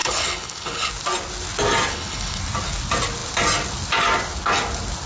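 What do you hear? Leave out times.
Shredded hash browns sizzling on a Blackstone flat-top steel griddle.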